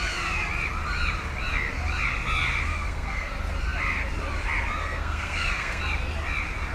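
Birds calling over and over: a steady run of short calls, about two a second, with a low steady background rumble underneath.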